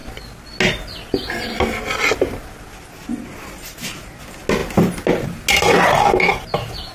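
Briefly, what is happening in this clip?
A metal slotted spoon clinking and scraping against an aluminium pressure cooker pot and a plate as boiled potatoes, cauliflower and peas are scooped out, in several short clattering spells with sharp clicks.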